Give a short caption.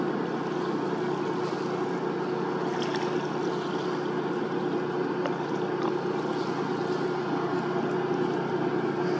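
Tugboat engine running steadily under power.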